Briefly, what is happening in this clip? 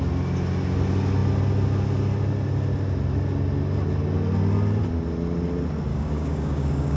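Motorcycle engine heard from on board while riding through traffic, over steady wind and road noise.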